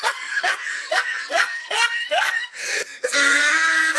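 Laughter: a run of short pitched 'ha' bursts, about three a second, then a long held vocal note near the end.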